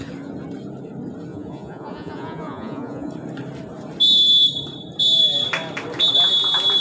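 Referee's whistle blown three times, two short blasts and then a longer one, halting play, over a murmur of crowd voices.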